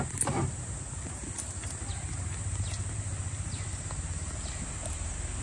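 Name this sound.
fishing net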